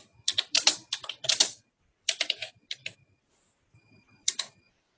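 Typing a command on a computer keyboard: quick runs of keystrokes, a pause about three seconds in, then a few more keystrokes.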